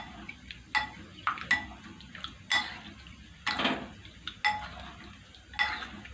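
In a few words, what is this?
utensils on bowl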